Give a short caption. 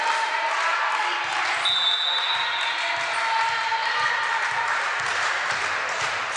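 A volleyball bouncing and thudding on a sports-hall floor, with players' voices calling out and echoing around the gym.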